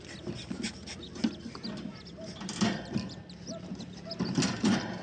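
Wooden nest box being handled and opened by hand: light knocks and scrapes on the wood, with two louder knocks about two and a half and four and a half seconds in, over faint high chirps of aviary birds.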